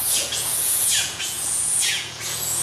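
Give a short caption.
Baby macaque calling.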